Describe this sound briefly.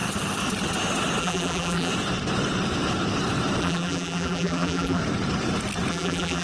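Steady engine and road noise from a car driving along a wet dirt road.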